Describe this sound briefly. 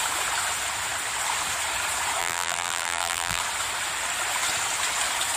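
Small stream of running water flowing steadily out of a brick culvert, an even rush of water. A few faint low thumps sit under it.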